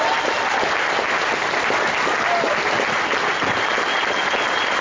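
Large audience of several hundred people applauding steadily, greeting a speaker who has just been introduced.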